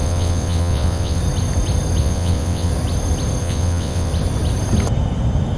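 Outdoor ambience: a steady low rumble with a small animal chirping rhythmically, short high chirps about three a second. The chirping stops abruptly about four and a half seconds in.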